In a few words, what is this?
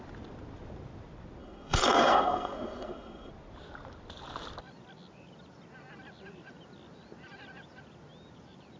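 goose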